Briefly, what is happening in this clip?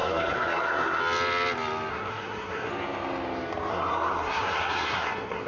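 Superbike racing motorcycles passing at speed, one after another, their engine notes falling as each goes by and climbing again as they accelerate through the gears.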